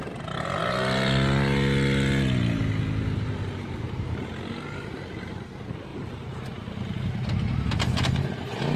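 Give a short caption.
Polaris RZR side-by-side engine running and revving as the vehicle crawls over steep slickrock.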